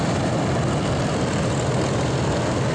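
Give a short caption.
Republic P-47 Thunderbolt's Pratt & Whitney R-2800 eighteen-cylinder radial engine idling during warm-up, a steady low drone with propeller noise that holds level throughout.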